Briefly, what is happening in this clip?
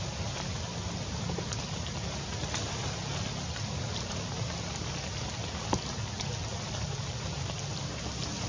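Steady rain falling on tree foliage.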